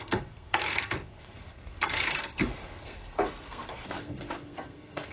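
A cordless drill run in short bursts, with clicks and knocks of tool handling in between; the two longest bursts come about one and two seconds in.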